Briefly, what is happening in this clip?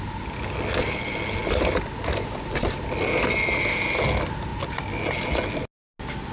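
Plastic toy articulated bus being moved over a wooden model level crossing and track, with scattered clicks, knocks and short scrapes.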